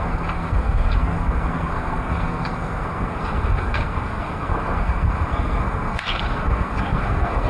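A baseball bat hitting a pitched ball: one sharp crack about six seconds in, over a steady low background rumble.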